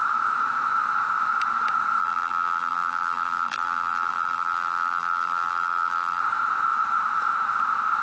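Loud, unbroken chorus of periodical cicadas in the surrounding trees: a steady, high droning hiss that does not let up. A faint click or two cuts through it about one and a half and three and a half seconds in.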